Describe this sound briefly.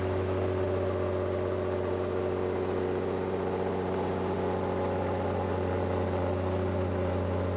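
Heavy diesel engine of earthmoving machinery running steadily, a deep low drone whose pitch drifts slightly up and down.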